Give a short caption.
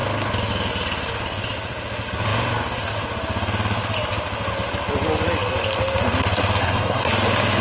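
ATV (quad bike) engine running as the quad comes down the trail, growing steadily louder as it approaches.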